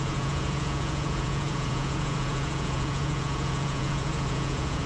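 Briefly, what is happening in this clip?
Helicopter turbine and rotors running steadily in flight: a constant low hum over an even rushing noise, with no change in pitch or level.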